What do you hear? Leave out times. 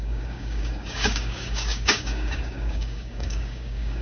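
Puppy playing with plush toys on a hard laminate floor: scratchy rustling and dragging of the fabric toys.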